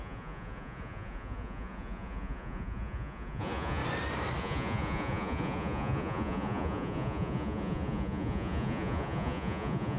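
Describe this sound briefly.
Jet airliner engines.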